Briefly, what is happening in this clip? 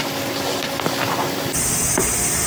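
Glass marbles clicking as they are set down one by one into rows on a pegboard.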